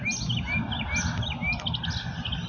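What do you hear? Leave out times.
Many songbirds chirping and calling at once: a dense chorus of quick high chirps and short downward sweeps.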